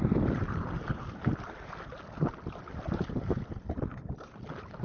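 Seawater splashing and sloshing in irregular bursts, with wind buffeting the microphone.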